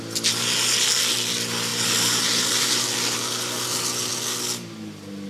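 Firefighting pump engine running hard while water jets from the hose nozzles spray with a loud hiss, which starts suddenly about half a second in and cuts off about a second before the end. Near the end the engine's pitch falls as it slows down.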